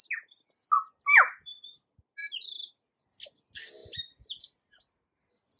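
Tui singing: a quick, varied run of short notes and clicks, some sliding steeply down in pitch, with a harsh, wheezy note about four seconds in.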